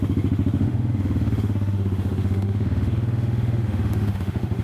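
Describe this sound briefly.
Yamaha side-by-side buggy's engine idling with a steady, fast low pulse.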